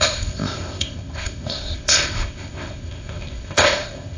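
Metal spoon clinking against a porcelain bowl: three sharp, short clicks a couple of seconds apart as a baby is spoon-fed soup.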